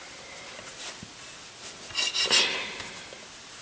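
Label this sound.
kitchen knife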